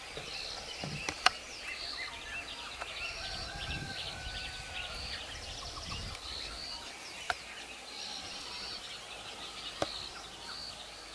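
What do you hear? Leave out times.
Evening birdsong and chirping in the bush.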